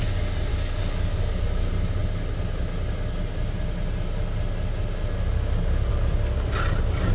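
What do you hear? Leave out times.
Tractor-trailer truck's diesel engine running steadily as the rig pulls away slowly in low gear, a low rumble heard from inside the cab.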